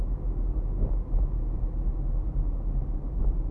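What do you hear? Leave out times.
Car engine and road noise heard from inside the cabin.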